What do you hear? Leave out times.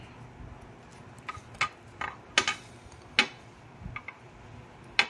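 Irregular sharp plastic clicks and taps from handling battery and servo plugs while the supply is changed over.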